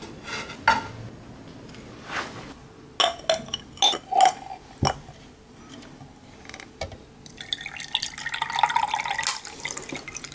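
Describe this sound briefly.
Light clicks of wooden chopsticks against a ceramic plate.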